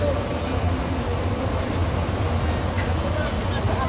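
A Scania tour coach's diesel engine idling with a steady low rumble, with scattered voices over it.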